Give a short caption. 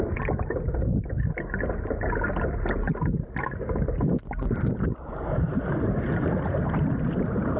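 Muffled, steady rush of water against an underwater camera mounted on a racing yacht's hull as the boat moves through the sea, with two short breaks.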